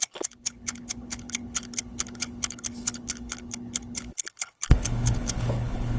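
Waltham size 6, Model 1890 pocket watch movement ticking at an even beat of about five ticks a second. About five seconds in, after a short gap, a steady low hum starts abruptly, with a few fainter ticks.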